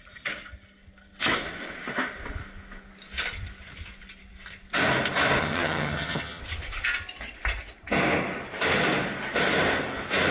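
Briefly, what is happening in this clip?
Gunfire and crashes inside a room: irregular bursts of sharp bangs with a short ringing tail, mixed with glass shattering and debris clattering.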